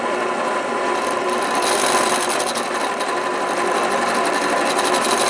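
Drill press spinning an end mill that is side-cutting aluminium held in a drill-press milling vise: a steady grinding with a constant whine. The vise is not bolted down, which the machinist says makes the cut less stable.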